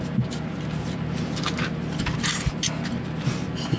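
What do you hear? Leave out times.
Light clicks, taps and scrapes of hands moving plastic and metal RC buggy chassis parts, small screws and a paper instruction sheet around a workbench, over a faint steady hum.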